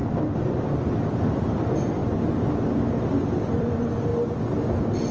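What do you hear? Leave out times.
Meitetsu electric commuter train running on the rails, a steady rumble with occasional clicks from the wheels and track.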